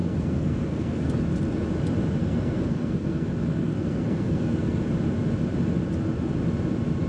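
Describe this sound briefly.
Cabin noise of a Boeing 737 Next Generation climbing out after takeoff: its CFM56-7B jet engines and the airflow make a steady deep rumble, with faint high steady tones above it, heard from inside the passenger cabin.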